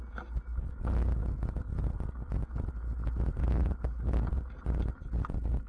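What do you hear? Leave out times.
Mountain bike riding fast over a dirt singletrack: wind rumbles steadily on the camera microphone, the tyres roll over dirt and leaves, and the bike rattles with many sharp clicks over bumps.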